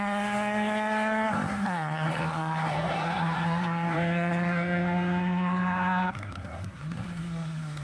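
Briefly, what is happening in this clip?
Rally car engines revving hard and climbing through the gears on a special stage. The engine note rises and drops back at each shift.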